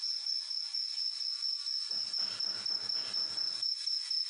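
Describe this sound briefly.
A steady high-pitched whine, like insect chirring, over a hiss.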